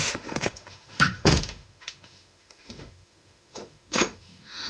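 A few knocks and thuds from a bedroom door being handled, opened and shut, with quieter handling noise between them.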